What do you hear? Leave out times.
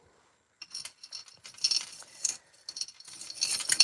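Metal chain necklaces and costume jewelry pieces jingling and clinking as a hand rummages through a pile of jewelry beside a glass jar. A brief soft rustle comes first.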